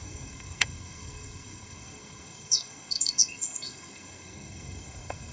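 Male Japanese reed bunting singing one short phrase of quick, high notes, starting a little under three seconds in and lasting about a second. A single sharp click sounds about a second in.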